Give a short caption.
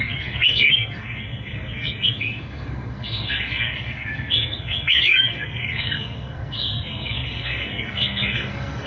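Red-whiskered bulbul singing a long run of short chattering phrases.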